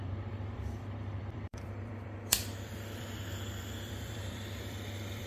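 A handheld heat tool, used to shrink tubing over a spliced power-cord joint, switches on with a sharp click about halfway through and then gives a steady hiss over a low, steady hum.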